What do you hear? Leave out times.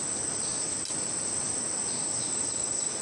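Steady high-pitched chorus of insects in the forest, with a few isolated sharp clicks and snaps from bamboo strips being handled and split.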